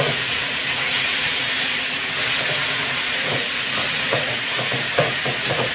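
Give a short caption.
Slices of pork belly sizzling steadily as they sear in a hot wok.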